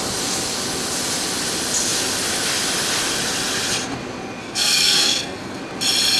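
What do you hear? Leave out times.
CNC lathe turning a large disc-shaped workpiece: steady machine running and cutting noise.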